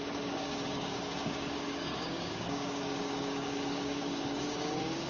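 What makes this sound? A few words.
vehicle engine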